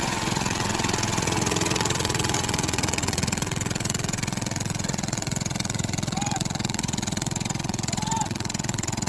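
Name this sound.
lawn mower engine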